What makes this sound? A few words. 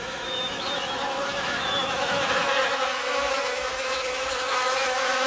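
fly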